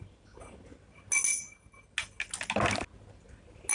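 Sharp clinks and taps of a small plastic cup against a plastic beaker of water as a dose of powder is tipped in: one loud clink about a second in, a quick cluster of lighter taps near the three-second mark, and another clink near the end.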